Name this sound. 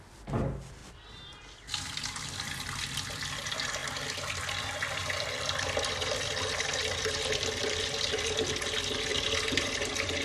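water tap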